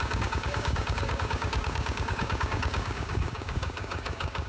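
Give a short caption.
Hinota HG 155 DI single-cylinder diesel engine on a two-wheel walking tractor, running with an even, rapid beat as it pulls a plough through dry soil.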